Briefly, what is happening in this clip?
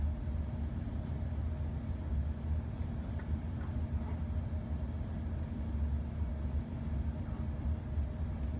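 Cabin noise inside an Embraer ERJ 145 during descent: a steady, deep rumble of airflow and the rear-mounted Rolls-Royce AE 3007 turbofans, with a constant hum running underneath.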